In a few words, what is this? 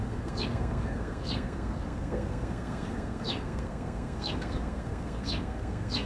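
bird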